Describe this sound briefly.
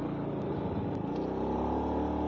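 A small automatic motor scooter's engine running under way.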